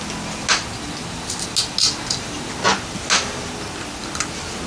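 Small clicks of a hex Allen key on a screw and a 3D-printed plastic extruder part as the last screw is fitted: about six sharp clicks, the loudest about two seconds in.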